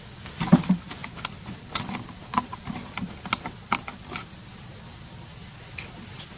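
Scattered light clicks and taps, about a dozen in the first four and a half seconds and one more near the end: handling noise as someone leans over and reaches toward the camera.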